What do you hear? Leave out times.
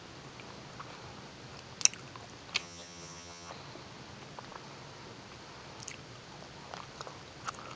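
Close-miked chewing of gummy bears.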